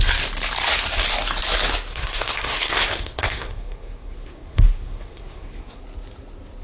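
Foil trading-card pack being torn open and crinkled for about four seconds. About four seconds in comes a single sharp knock.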